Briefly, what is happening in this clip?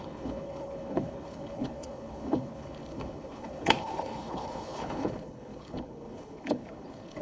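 Inside a car moving slowly: a steady hum whose pitch drifts slowly up and down.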